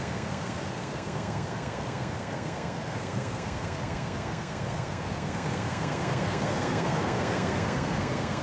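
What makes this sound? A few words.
rain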